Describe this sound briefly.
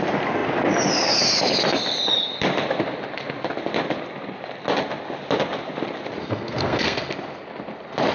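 Fireworks and firecrackers going off all around: a constant crackle with many sharp bangs in quick succession.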